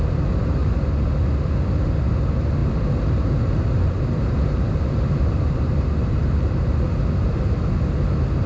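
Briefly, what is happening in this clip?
Steady cabin noise inside an Airbus A320 airliner climbing after takeoff: an even, deep rush of jet engines and airflow heard from a window seat over the wing, with a faint steady hum and no change throughout.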